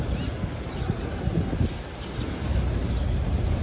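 Wind buffeting the microphone over the low, uneven hum of slow car traffic close by.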